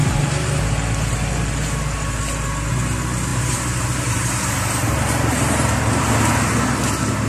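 Street traffic: a steady rumble of passing cars and other road vehicles.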